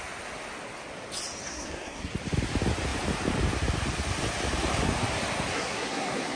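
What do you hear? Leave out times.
Surf washing in on a sandy beach, a steady hiss of breaking waves.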